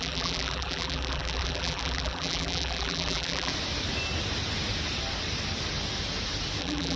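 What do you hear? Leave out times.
Heavy rain pouring down steadily, an even hiss.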